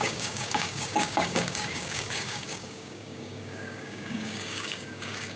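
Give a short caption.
A wooden spoon stirring and scraping in steel cooking pots, with scattered knocks and clicks against the metal.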